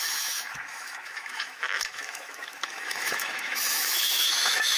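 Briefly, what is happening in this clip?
Scuba diver breathing through a regulator underwater.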